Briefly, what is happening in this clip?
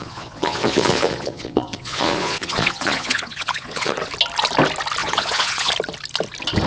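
Raw chicken drumsticks being washed by hand in a large stainless steel bowl of water: irregular splashing, sloshing and trickling as the pieces are rubbed, lifted and dropped back.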